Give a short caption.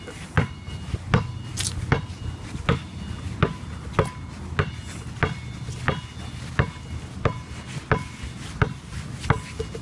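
A glow-in-the-dark rubber basketball dribbled on an asphalt driveway.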